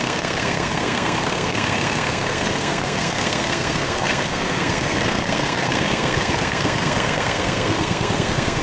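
Small outrigger fishing boat's engine running steadily while trolling, with water moving along the hull and outrigger.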